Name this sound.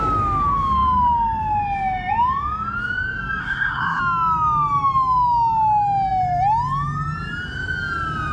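fire engine siren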